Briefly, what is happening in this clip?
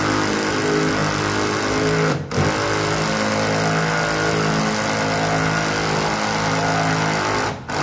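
Cordless drill-driver driving a long screw into a cabinet panel, the motor running in long pulls with several brief stops and restarts.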